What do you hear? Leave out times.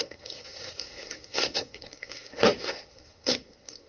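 Glossy slime being stretched, folded and pressed, giving irregular sharp pops and crackles from trapped air, with a handful of louder pops.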